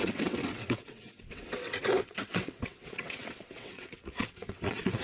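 Subscription box being opened by hand: irregular crinkling and rustling of packaging, with scattered sharp clicks and knocks as flaps and wrapping are pulled.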